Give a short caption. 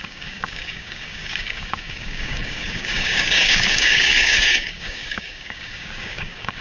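Skis sliding over packed snow.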